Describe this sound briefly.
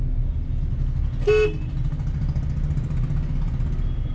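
Steady low rumble of a car driving through city streets.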